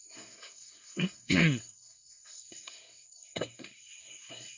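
Crickets chirring steadily in a high, pulsing drone. About one and a half seconds in, two short loud calls fall in pitch, and fainter clicks and calls follow.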